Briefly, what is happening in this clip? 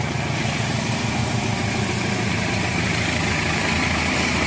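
Diesel locomotive hauling a passenger train pulls out and approaches, its engine hum growing louder as it draws near and passes.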